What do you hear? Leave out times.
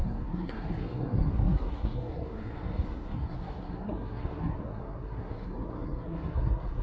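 Wind rumbling on the microphone in an uneven low roar.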